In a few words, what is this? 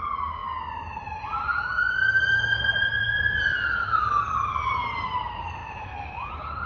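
siren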